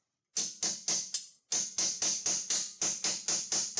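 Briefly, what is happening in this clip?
Scattered clinks and knocks of hand tools working on metal.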